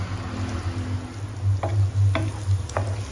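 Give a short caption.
A wooden spatula stirring sliced onions in oil in a nonstick frying pan, knocking against the pan a few times, over a gentle sizzle and a steady low hum.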